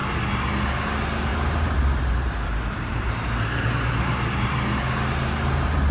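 Steady low rumble of a heavy truck engine, with a rushing hiss over it that grows a little louder midway and near the end.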